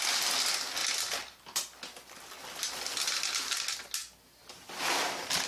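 Dry ferret kibble pouring and rattling into the plastic pan of a kitchen weighing scale, in three pours with short pauses between.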